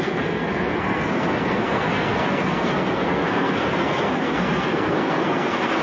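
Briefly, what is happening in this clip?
A PKP Cargo ET22 electric freight locomotive approaches with a freight train, growing louder.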